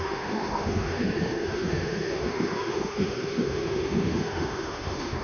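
Steady rushing roar of Tamda Ghumar waterfall, with uneven low rumbling on the phone's microphone.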